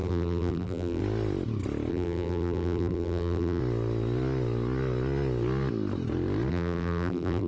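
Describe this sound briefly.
Pit bike's single-cylinder four-stroke engine revving hard up a steep dirt climb, its pitch rising and falling again and again as the throttle is worked.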